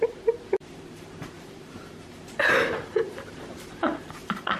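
Short squeaky bursts of laughter with quiet gaps between, and one louder, harsher burst about two and a half seconds in.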